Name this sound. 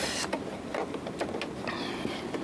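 sewing machine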